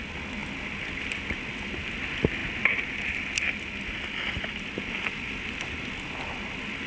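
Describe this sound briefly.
Underwater ambient sound: a steady crackling hiss with scattered sharp clicks.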